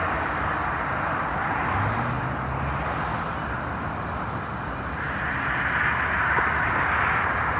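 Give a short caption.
Freight train of autorack cars rolling along the rails, a steady rumble and rush of steel wheels on track.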